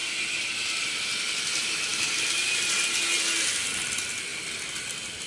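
N gauge model of a Keihan 1900 series train running along the layout's track, its small motor and wheels giving a steady high whir. The whir grows quieter over the last two seconds as the train slows to arrive at the platform.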